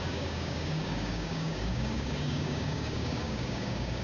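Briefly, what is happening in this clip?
Inside a 2004 New Flyer D40LF diesel city bus under way: steady engine and road noise.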